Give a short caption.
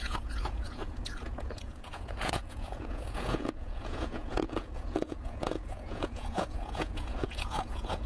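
Chunks of freezer frost being bitten and chewed close to the microphone: a dense, continuous run of crunches over a low rumble.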